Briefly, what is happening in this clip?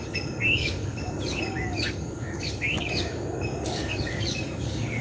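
Many short bird chirps and calls, repeated throughout, over steady outdoor background noise, with a few sharp ticks.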